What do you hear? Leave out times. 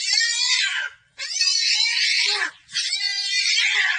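A domestic cat yowling loudly in about ten repeated calls. The first few calls rise and fall in pitch, and the later ones turn harsher and more strained.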